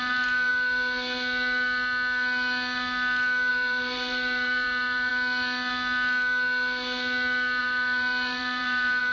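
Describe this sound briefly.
Haas UMC-750SS spindle driving a six-flute half-inch ceramic end mill through Inconel 625 at very high speed and feed: a loud, steady, high-pitched whine that holds its pitch, swelling and dipping slightly at an even pace as the tool works around the part.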